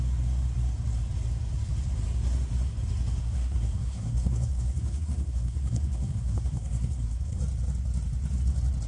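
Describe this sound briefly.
1973 Plymouth Duster's engine running steadily just after a cold start, a deep, even sound that holds without change.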